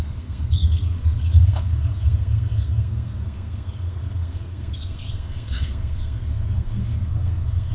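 A kitchen knife slicing through crisp-fried beef brains on a bamboo plate, with a soft crunch about five and a half seconds in and a small click about one and a half seconds in. Under it runs a steady low outdoor rumble with faint birds chirping.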